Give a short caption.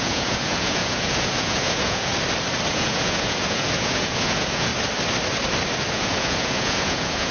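Loud, steady rush of the Upper Düden Waterfall, water pouring and churning over the falls as an even noise.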